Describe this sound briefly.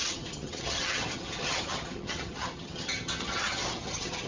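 Aluminium-foil fish packets crinkling and rustling as they are handled and set into a black roasting pan, in irregular short bursts.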